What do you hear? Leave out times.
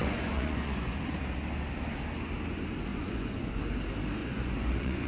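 Road traffic.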